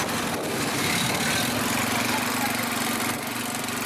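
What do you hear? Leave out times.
Motorcycle tricycle's small engine running steadily as it drives along, heard from inside the sidecar.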